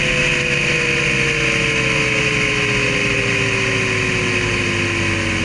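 Fujitsu M2903SGM seven-platter SCSI hard drive spinning down after the computer has powered off. A whine falls slowly and steadily in pitch over a steady airy hiss, gradually getting quieter.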